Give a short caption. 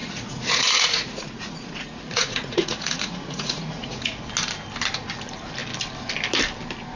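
Eating noises at a table: scattered crisp crunches and small clicks and knocks of plates and cutlery.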